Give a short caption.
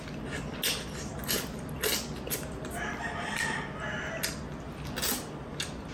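Close-up eating sounds: wet mouth clicks and lip smacks while fish eyes stewed in vinegar broth (paksiw) are chewed and sucked. There are about ten sharp clicks.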